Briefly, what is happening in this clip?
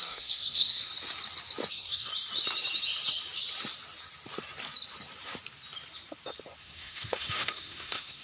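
A bird singing.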